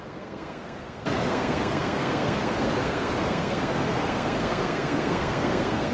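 Loud, steady outdoor rushing noise, an even hiss with no tones in it. It drops out for a split second just after the start, then gets louder about half a second in and holds steady.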